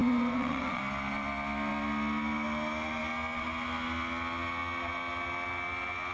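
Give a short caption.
Stock Honda CBR600RR inline-four engine heard from onboard at racing speed, its pitch rising and falling over and over as the rider works the throttle through the corners, over a steady rush of wind noise.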